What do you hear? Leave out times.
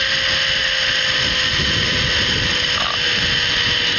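Zipline trolley pulleys running fast along the steel cable, with wind rushing over the microphone.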